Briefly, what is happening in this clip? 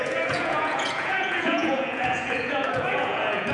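A basketball bouncing on a hardwood court during live play, with the voices of players and spectators echoing in a large gym.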